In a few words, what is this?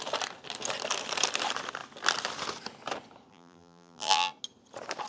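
plastic bag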